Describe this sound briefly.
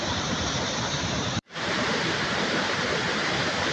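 Water of a tall cascading waterfall pouring over rock in a steady rush.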